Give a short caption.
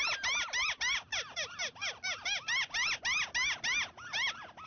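White-browed crake calling: loud runs of quick, repeated chattering notes.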